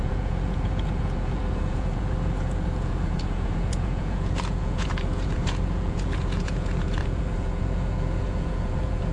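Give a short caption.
Tractor engine idling steadily.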